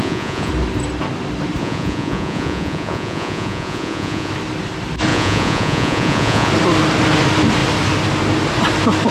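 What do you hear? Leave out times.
Steady engine drone heard at the helm of a sailing catamaran running through choppy water.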